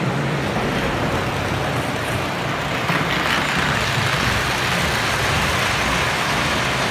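HO-scale model train running along its track: a steady rolling noise that grows louder about two and a half seconds in as the train passes close by.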